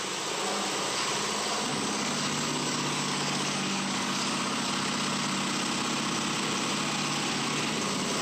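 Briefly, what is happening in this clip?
A 2005 Hyundai EF Sonata gasoline engine on a training stand, running steadily at idle.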